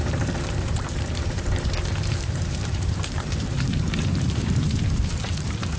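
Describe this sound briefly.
Heavy rain falling on a burning car, with many small ticks over the steady low rumble of the fire.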